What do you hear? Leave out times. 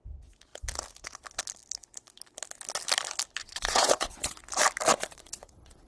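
Foil wrapper of a Bowman Chrome baseball card pack being torn open and crinkled by hand.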